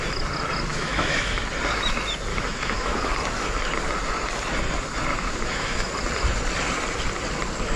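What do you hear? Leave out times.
Mountain bike rolling along a grassy track, its tyres and frame pushing through tall grass: a steady rushing and swishing with small irregular ticks and rattles, mixed with wind on the microphone.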